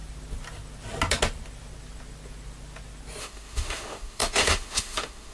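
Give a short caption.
Technical-drawing handling noises: a pencil scratching along paper and a plastic set square sliding and tapping on the drawing board and its straight edge. Scattered short clicks and rubs.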